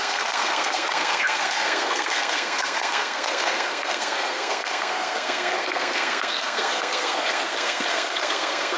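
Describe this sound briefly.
Hoofbeats of a ridden Thoroughbred cantering on a sand arena, with birds chirping now and then.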